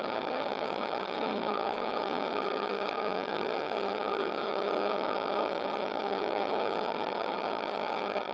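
Sony shortwave receiver on 12015 kHz AM giving a steady hiss of static from a weak, noisy signal, with faint steady tones buried in the noise.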